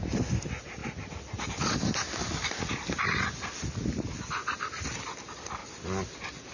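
Dog rolling and squirming on its back in dry grass, rustling and crunching the dry stems, with the dog's panting breaths.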